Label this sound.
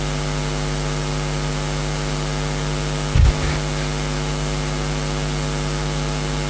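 mains hum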